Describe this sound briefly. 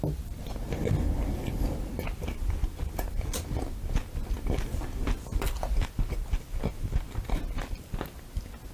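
A person chewing and biting a glazed donut with whipped cream and blueberries, close to the microphone: wet chewing with many short sharp clicks and smacks.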